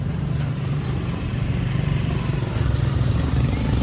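An engine running steadily with a low hum, growing a little louder near the end.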